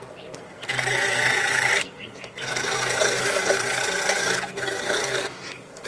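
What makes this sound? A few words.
hand file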